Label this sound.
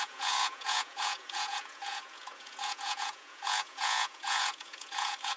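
sewing machine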